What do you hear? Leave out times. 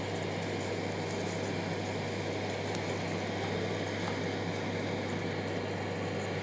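A steady low hum over even background noise, unchanging throughout, with no distinct knocks or events standing out.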